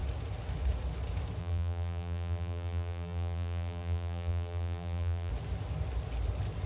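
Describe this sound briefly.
Small waterfall splashing steadily onto rocks into a shallow pool: a continuous rush of falling water with a deep rumble underneath.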